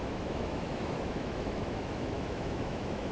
Benicasim, Castellón, España - Voramar Beach - Hotel
Voramar beach, in front of the Hotel Voramar. Rode nt-5 (omni) + mixpre + Tascam dr-680, DIY Jecklin disk